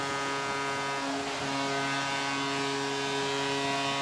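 Arena crowd cheering after a home goal over the steady, sustained blast of the arena's goal horn.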